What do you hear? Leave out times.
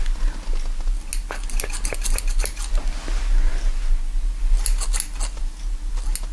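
Toothed hair-thinning shears snipping close to the microphone. The snips come in quick runs of several at a time.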